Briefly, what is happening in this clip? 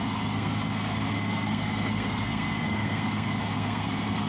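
Case IH 7120 combine harvesting corn: its engine and threshing machinery run steadily and loudly at close range.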